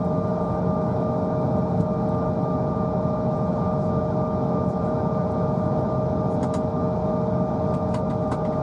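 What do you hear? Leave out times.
Cabin sound of a Bombardier CRJ900's rear-mounted General Electric CF34 turbofans at low taxi power: a steady whine made of several fixed tones over an even rushing hum.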